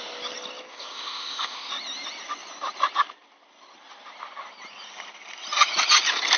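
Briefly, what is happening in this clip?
Electric 1/10 RC buggy with a 3950KV brushless motor on a Leopard 60A ESC, its motor whining high and wavering in pitch with the throttle as it drives over dirt.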